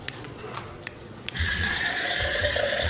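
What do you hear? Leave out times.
Small motor and gears of a remote-control toy cockroach whirring as it is driven along, in spurts.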